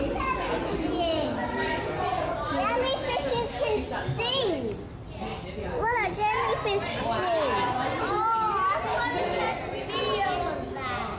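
Children chattering and calling out, several high voices overlapping, with high rising and falling squeals that are loudest in the middle stretch.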